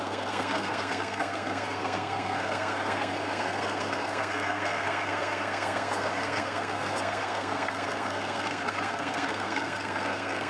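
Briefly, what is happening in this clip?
Metal lathe running with its chuck spinning, a steady, even hum of the motor and gearing with no cutting heard.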